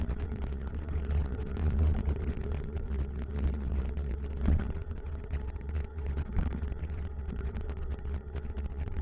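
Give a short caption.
Wind buffeting the microphone of a camera on a moving bicycle, a steady low rumble with road noise.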